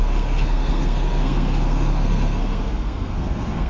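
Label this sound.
bus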